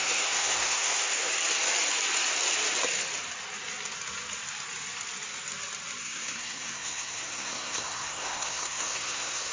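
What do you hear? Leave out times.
Model trains running on model track: the steady rolling and rattling of small metal wheels over rail joints with a high hiss of motor and mechanism, from an EH200 electric locomotive model hauling Taki 1000 tank wagons and a 115 series electric train model.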